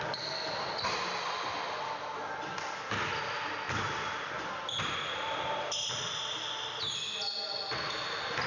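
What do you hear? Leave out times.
A basketball bouncing on a hardwood gym floor, with several irregular knocks and indistinct voices of players echoing in the large hall.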